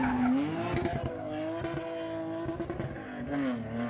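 Rally car engine running hard at high revs close by. Its note dips briefly about half a second in and again near the end, then holds steady and high.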